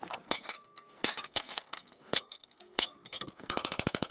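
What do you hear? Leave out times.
Hand hammer striking steel rivets over an anvil, peening the rivet tails to set 3/16-inch round-head rivets through a 14-gauge sheet-steel shovel blade. Single strikes alternate with runs of rapid, light taps.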